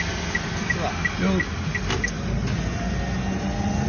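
Car cabin noise while driving: a steady low road and engine rumble, with the turn-signal indicator ticking about three times a second for the first two seconds or so as the car signals a right turn.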